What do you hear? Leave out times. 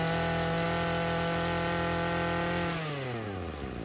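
Tanaka 22cc two-stroke brush cutter engine on a test run: idling.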